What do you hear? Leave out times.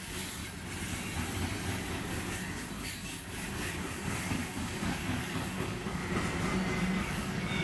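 Freight cars of a passing manifest train rolling by close to the track: steel wheels rumble and clack over the rail, with a thin wheel squeal over it. The sound swells and dips as the cars go past.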